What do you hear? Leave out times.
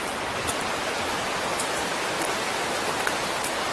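Steady rushing of the Niagara River's whitewater rapids, with a few light clicks and crunches of footsteps on the rocky trail.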